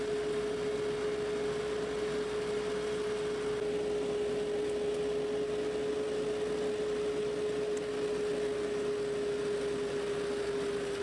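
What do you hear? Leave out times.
Tractor engine running with the hydraulically driven rotary head of an olive under-canopy trimmer spinning and cutting low olive branches.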